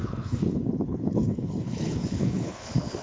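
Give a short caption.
Radio-controlled model turbine jet coming in to land, its high turbine whine falling steadily in pitch as it throttles back. A heavy low rumble runs underneath.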